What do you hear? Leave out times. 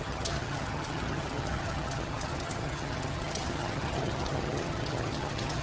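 Steady rain falling on pavement and lawn.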